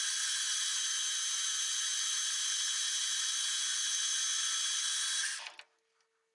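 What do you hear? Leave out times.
Metal lathe running with a bushing held in its chuck, a steady high whine over a hiss.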